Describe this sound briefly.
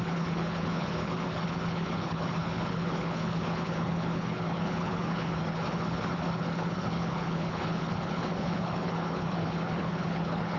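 John Deere T660 combine harvester at work in standing grain, its engine and threshing machinery running with a steady, unbroken hum.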